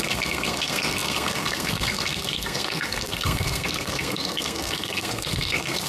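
Battered mozzarella sticks deep-frying in hot oil (about 360°F) in a Dutch oven: a steady, dense sizzle full of small crackling pops, while metal tongs turn them in the pot.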